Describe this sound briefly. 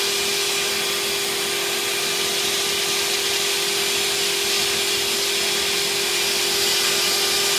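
MultiCam 3000 series CNC router spindle running steadily as it machines vinyl-covered aluminum sheet: a constant pitched whine over a steady rushing noise.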